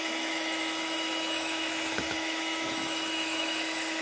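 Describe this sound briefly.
Electric mixer with whisk beaters whipping chilled cream at high speed.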